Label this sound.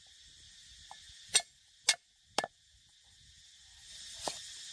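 knife chopping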